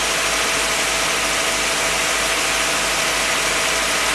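Steady hiss of a rain machine's water spray, with an engine running evenly underneath it and a single steady hum.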